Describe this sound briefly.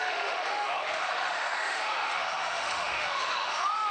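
A basketball being dribbled on a gym's hardwood floor, over steady crowd chatter.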